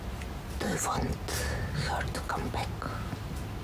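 A woman whispering softly, broken by a few short clicks.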